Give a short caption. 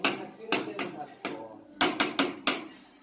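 Mallet tapping a large ceramic wall tile to bed it into a thick sand-and-cement mortar bed: about a dozen sharp taps in irregular runs.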